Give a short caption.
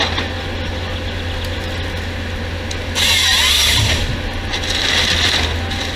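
Timberjack 1470D harvester head feeding and delimbing a spruce stem.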